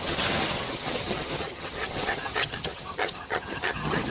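A plastic bag rustling and crinkling as hands dig a present out of it, loudest in the first second or so, then trailing off into scattered crinkles.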